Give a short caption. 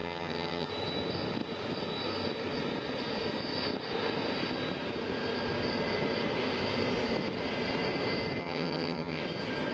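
Freight train rolling along the track.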